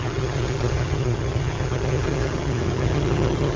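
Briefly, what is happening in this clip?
Racing kart engine running hard under load, its pitch rising and falling as the kart accelerates and slows around the track.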